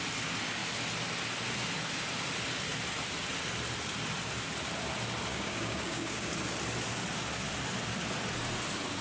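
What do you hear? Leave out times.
Model trains running on a model railway layout: an even, steady rushing noise without distinct clicks or tones.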